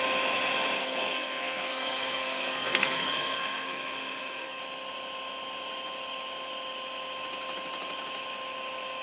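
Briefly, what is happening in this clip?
Electric hand mixer running, its twin beaters whisking a white mixture in a glass bowl: a steady motor whine.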